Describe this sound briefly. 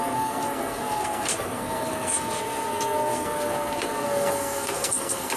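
Alstom Coradia Meridian ETR 425 electric train running, heard from the driver's cab: steady rolling noise with a whine that slowly falls in pitch, and a few sharp clicks.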